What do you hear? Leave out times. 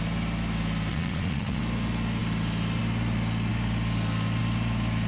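Kubota BX23S compact tractor's three-cylinder diesel engine running steadily while the tractor moves the dump trailer.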